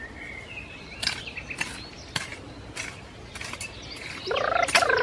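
Small birds chirping, with several sharp knocks scattered through. About four seconds in, a loud, drawn-out, high-pitched wail begins and holds steady.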